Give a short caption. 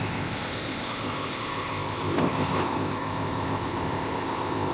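Mack LE garbage truck with an automated side loader, its diesel engine running and changing pitch as it moves on chained tires over a snowy street, with scattered sharp clanks.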